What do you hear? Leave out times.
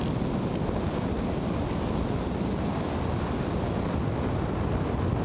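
Loud, steady rush of air over the microphone of a small camera riding aboard an RC model glider in flight, with the top of the hiss dipping briefly a few times.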